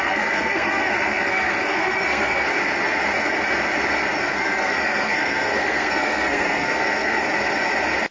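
Electric mixer grinder (mixie) running with its steel jar, grinding ripe jackfruit pulp into a smooth paste. It runs steadily, then switches off suddenly near the end.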